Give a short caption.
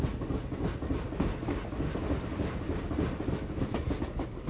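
A train rolling along the track.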